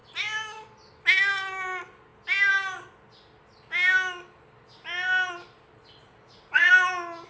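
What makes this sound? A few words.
cat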